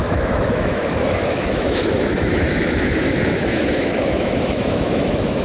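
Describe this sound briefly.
Ocean surf breaking and washing up the beach, with wind rushing over the microphone.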